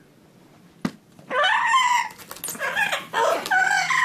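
Double yellow-headed Amazon parrot calling in a rapid run of harsh, pitched squawks that starts about a second in, after a single sharp click.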